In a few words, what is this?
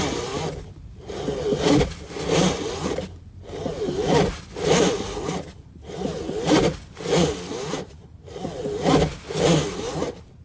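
scraping tool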